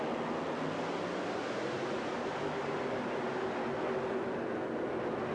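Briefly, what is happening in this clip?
Supercharged multi-engine modified pulling tractor running loud and steady at full throttle as it drags the weight sled. The engine note holds its pitch throughout. Commentators judge that it lacks the horsepower on this pull, with the front engine possibly hurting.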